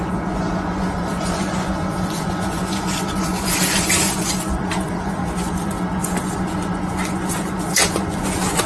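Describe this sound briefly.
Microwave oven running with a steady low hum.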